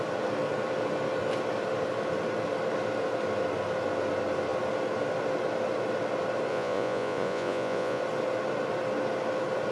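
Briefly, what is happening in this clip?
A steady machine hum with a constant mid-pitched whine, like a cooling fan.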